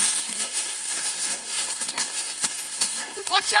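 Rustling and footsteps in dry leaf litter, with a couple of sharp ticks a little past the middle. A boy's voice starts near the end.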